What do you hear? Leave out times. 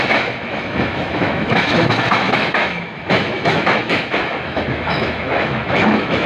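Indian Railways passenger train running, its wheels clattering over rail joints and junction points in a dense stream of clicks over a steady running rumble, heard from aboard the coach.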